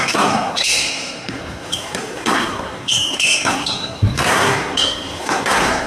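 Squash rally: the ball struck by rackets and hitting the walls in a run of sharp cracks, two to three a second, each with a short echo, mixed with brief high-pitched squeaks of court shoes on the floor.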